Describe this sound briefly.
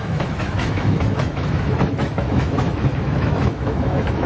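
Miniature ride-on train rolling along its narrow-gauge track.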